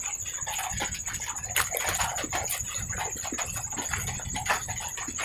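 A person chewing bread and curry close to the microphone, with wet mouth clicks and smacks at irregular intervals. A faint steady high-pitched whine sits underneath.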